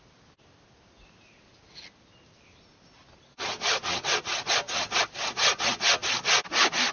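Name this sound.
hand saw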